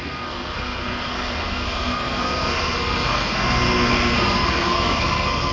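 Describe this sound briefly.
EWS Class 66 diesel-electric locomotive, with its two-stroke V12 engine, passing through at the head of a container freight train.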